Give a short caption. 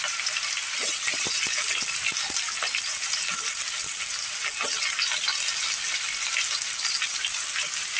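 Sliced onions and chopped garlic sizzling in hot oil in a heavy kadai on full flame.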